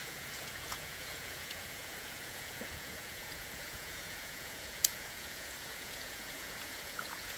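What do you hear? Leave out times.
Shallow river flowing over stones: a steady rushing of water.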